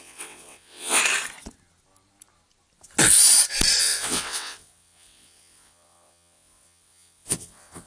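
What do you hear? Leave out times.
Rustling, scraping and knocking handling noises in a few separate bursts.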